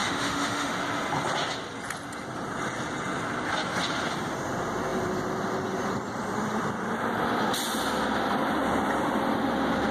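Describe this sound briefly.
Garbage truck's diesel engine running as it moves along the street emptying carts.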